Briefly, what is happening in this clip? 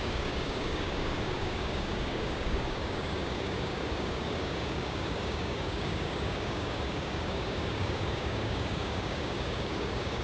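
Steady outdoor rushing hiss, like moving air or distant running water, with a few soft low knocks.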